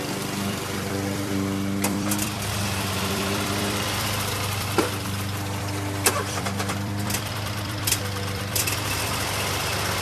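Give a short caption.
Husqvarna riding lawn mower's engine running steadily at an even pitch while it is driven, its cutting blades not yet engaged.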